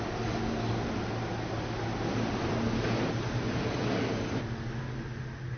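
New York City subway L train running with a steady motor hum and wheel rumble. It slows toward the end, and the noise fades away over the last couple of seconds as the train comes into the station.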